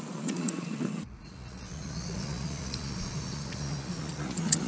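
Steady low hum of a small motor, with light clicks and knocks over it. About a second in the background changes abruptly: a lower rumble comes in under a single steady hum.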